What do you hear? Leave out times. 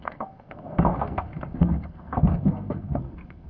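Crab shells, clams, corn cobs and potatoes of a seafood boil tumbling from a metal pot into an aluminium foil tray.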